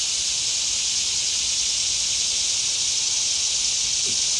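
Steady, high-pitched drone of an insect chorus from the surrounding woods.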